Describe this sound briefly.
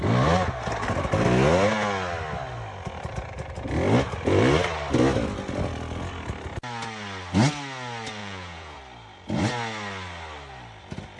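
Enduro dirt bike engines revving in repeated short bursts, their pitch rising and falling with each blip of the throttle.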